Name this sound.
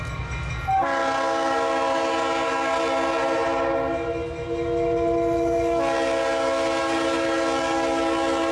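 train horn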